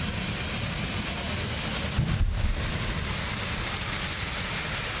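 Drag racing cars' engines running at the start line, heard across the strip as a steady loud noise, with a few sharp low blips about two seconds in.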